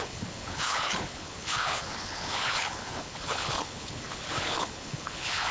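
Wire slicker brush raking through a cat's thick fur in short, soft, scratchy strokes, about one a second, pulling out loose shedding coat.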